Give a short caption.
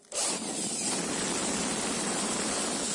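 A 380 W hand-held electric air blower.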